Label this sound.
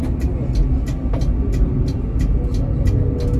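tram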